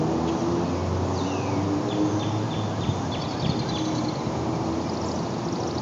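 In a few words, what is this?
bird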